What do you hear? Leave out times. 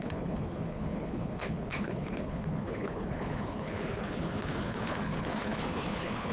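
HO-scale KATO EF81 model electric locomotive running on sectional track.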